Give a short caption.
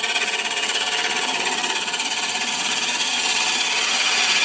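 A gouge cutting into a wood blank spinning on a lathe, a steady scraping hiss as shavings peel off.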